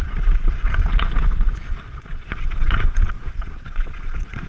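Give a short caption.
Mountain bike riding fast over a dirt and gravel trail: wind buffets the camera microphone with a steady rumble, while the tyres and the rattling bike add frequent knocks over the bumps.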